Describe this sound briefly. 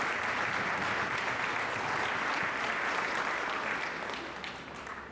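Audience applauding an award winner whose name has just been called. The clapping starts a moment in, holds steady.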